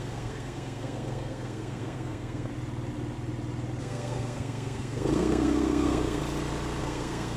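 Scooter riding along at steady speed: a steady low motor hum under road and air noise, with a louder rush lasting about a second, starting about four and a half seconds in.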